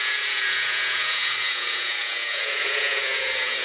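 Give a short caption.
Angle grinder with a cutting disc grinding through a steel machete blade.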